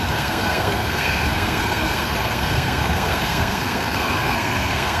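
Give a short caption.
Water from a row of low fountain jets splashing steadily into a pool.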